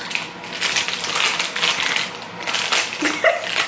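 Plastic Bamba peanut-puff snack bag crinkling and rustling in irregular bursts as it is pulled open by hand. A brief vocal sound comes a little after three seconds.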